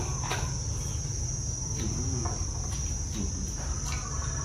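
Insects trilling steadily on one high, unbroken note, over a constant low rumble, with a few faint clicks.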